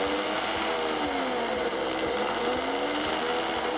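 Vosco HS-200 bar blender's 1600 W motor running loudly, its pitch rising and falling twice as the speed is turned up and down by hand on the manual control.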